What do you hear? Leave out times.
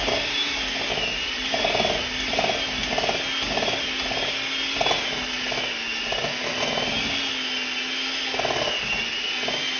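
Electric hand mixer running steadily as it beats thick cream cheese frosting in a bowl, its motor pitch wavering as the beaters work the mixture.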